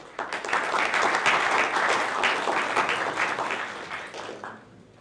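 Audience applause: many people clapping at once, starting suddenly, holding strong for about three seconds, then dying away about four and a half seconds in.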